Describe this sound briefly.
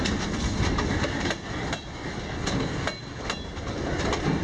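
Freight cars of a CSX mixed freight train rolling past close by: steel wheels rumbling on the rail, with frequent sharp clicks and clanks as the wheels pass over the rail joints.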